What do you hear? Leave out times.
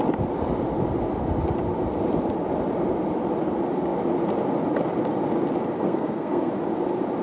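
Skateboard wheels rolling over rough asphalt, a steady rumble, with wind buffeting the microphone.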